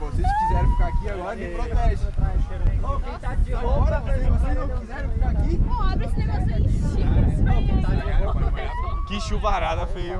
Lagoinha do Leste, Florianópolis, Santa Catarina, Brazil - Chating during the rain at Lagoinha do Leste beach
After a stormy night, a group of friends that were camping at Lagoinha do Leste (Little East Lagoon) - Brazil are chating about the rain that still falls and decide to enter the lagoon during the rain, you can hear the splash sound.